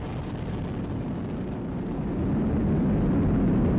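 Rumble of a Falcon 9's first stage in powered ascent, its nine Merlin 1D engines running at full thrust, swelling louder about two and a half seconds in.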